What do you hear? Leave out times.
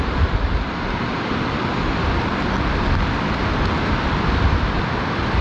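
Steady wind noise on the microphone.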